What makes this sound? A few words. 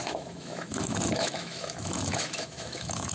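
food pouring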